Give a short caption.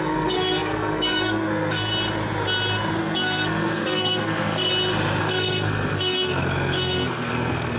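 JCB 3DX backhoe loader's diesel engine running and revving up and down under load as it works the earth.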